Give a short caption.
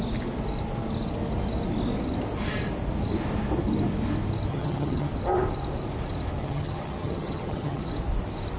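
Insects chirping in a steady, evenly repeating high-pitched pulse, over a low rumble of outdoor background noise.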